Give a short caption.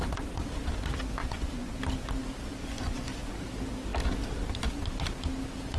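Fingers pressing and crushing a piece of cured construction spray foam, making faint, irregular crunchy crackles and clicks.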